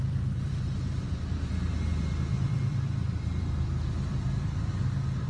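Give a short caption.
Several diesel-electric freight locomotives running as they approach and pass close by, a loud, steady low engine drone under a rushing noise.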